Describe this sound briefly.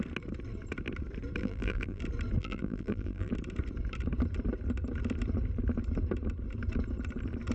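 Ride noise of a vehicle moving over a rough, leaf-covered dirt track: a dense low rumble full of small knocks and rattles.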